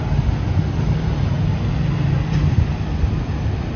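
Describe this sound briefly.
Rainy city street ambience: a steady wash of rain and wet traffic noise, with a vehicle passing by.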